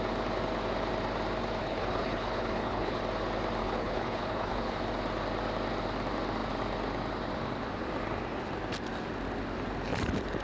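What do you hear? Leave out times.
Boat motor running steadily with a constant hum and rushing noise of the boat under way.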